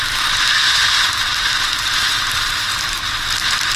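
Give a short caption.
Steady hiss of a rider sliding down through fresh powder snow, with a low wind rumble on the camera's microphone and small crackles of snow throughout.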